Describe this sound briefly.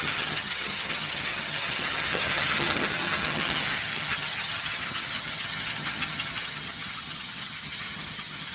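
Model railway trains running on the layout: a steady rushing rattle of small wheels on the track with fine ticking.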